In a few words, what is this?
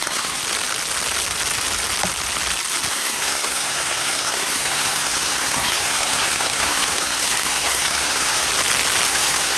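rain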